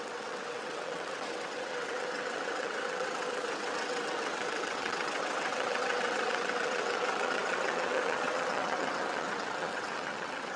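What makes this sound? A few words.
vehicle engine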